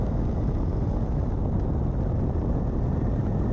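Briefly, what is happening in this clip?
Ural Gear Up sidecar motorcycle driving on pavement, heard from beneath the machine: a loud, steady rush of wind buffeting and tyre and road noise, with the running gear underneath.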